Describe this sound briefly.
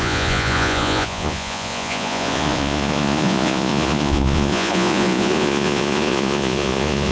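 Kyoto Tango Railway KTR 700 series diesel railcar pulling away.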